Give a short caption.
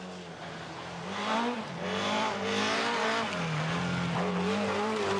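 Rally cars at speed on gravel stages, engines revving hard and rising and falling in pitch through gear changes as they pass, in several loud passes.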